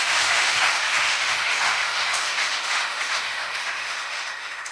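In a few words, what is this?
applause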